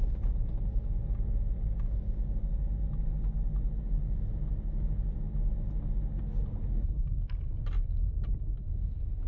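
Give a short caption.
Car engine heard from inside the cabin, idling.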